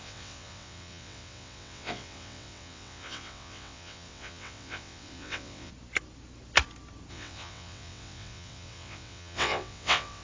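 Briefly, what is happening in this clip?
Scattered clicks, clacks and knocks of a .223 semi-automatic rifle being handled as its wooden stock is taken off and a plastic stock fitted in its place.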